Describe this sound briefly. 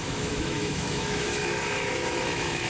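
A motor vehicle's engine running steadily close by, a continuous hum with a low rumble underneath.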